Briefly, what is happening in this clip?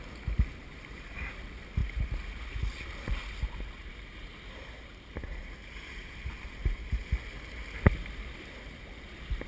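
Water rushing and splashing past the hulls of a Hobie Wave catamaran under sail, with uneven low buffeting and a few sharp knocks or slaps.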